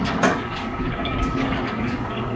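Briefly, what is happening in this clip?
Automatic sliding gate motor running steadily with a low hum and a thin whine, driving the gate along its track with frequent clicks, knocks and rattles.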